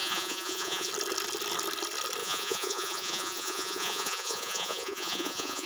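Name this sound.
pouring water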